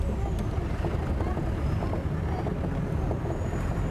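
A jeep driving over a rough dirt track: a steady, heavy low rumble of engine and road noise.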